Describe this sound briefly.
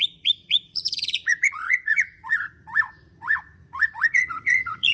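White-rumped shama (murai batu) singing loudly: a string of varied phrases, each a rapid run of repeated chirping notes, with short pauses between them.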